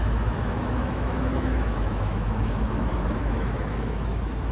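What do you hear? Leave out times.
Steady road traffic on a multi-lane city road, cars and buses passing with tyre noise and engine hum.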